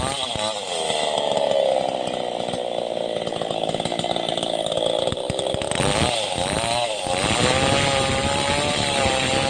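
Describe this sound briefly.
Chainsaw running under load as it rips lengthwise through a log to saw it into planks, its engine pitch wavering as the chain bites into the wood.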